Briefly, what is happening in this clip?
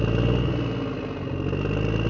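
Huina remote-control toy excavator running: a low engine-like drone with a higher motor whine that rises and falls as it tracks and swings its upper body.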